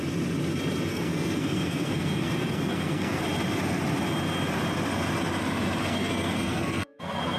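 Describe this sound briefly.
Maxxi Bimo rice combine harvester running steadily under load while it cuts and threshes rice, with a dense low engine and machinery drone.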